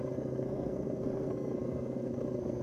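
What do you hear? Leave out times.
Small four-stroke outboard motor running steadily at low throttle.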